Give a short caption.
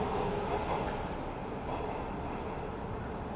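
Hanshin 9300 series electric train running through the underground section, heard from inside the car: a steady rumble of wheels on rail, with a faint whining tone that slowly drifts in pitch.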